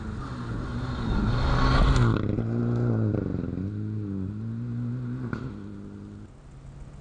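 Rally car passing at speed: the sound swells to its loudest about two seconds in, then the engine note falls and rises several times as the revs change while it pulls away. There is a single sharp crack about five and a half seconds in, and the sound fades out near the end.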